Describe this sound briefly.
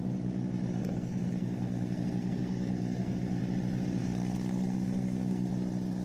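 Yanmar C30R crawler carrier's diesel engine running steadily as the loaded machine travels.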